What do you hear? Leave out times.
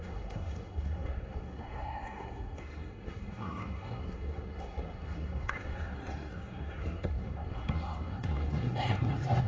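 A basketball bouncing on a gym court during live play, with voices calling out on and around the court.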